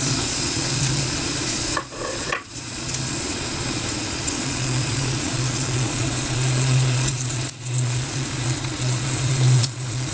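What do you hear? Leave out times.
Tiny breaded minced-meat cutlet (menchi katsu) deep-frying in a miniature pan of hot oil, sizzling steadily from the moment it goes into the oil.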